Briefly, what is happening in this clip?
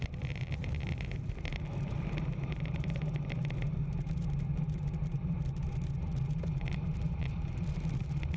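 Wind rushing over the microphone of a camera on a bicycle descending at speed: a loud, steady low rumble with a flickering hiss on top.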